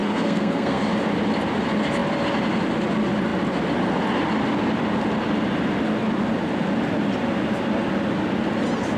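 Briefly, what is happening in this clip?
Boeing 747-8's four GEnx turbofan engines at takeoff thrust: a loud, steady rush of jet noise with a low, steady hum underneath.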